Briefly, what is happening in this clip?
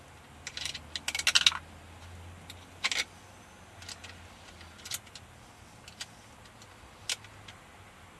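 Small metal clicks and clinks of a cable lug and terminal hardware being handled and fastened onto a battery post as a ground cable is connected.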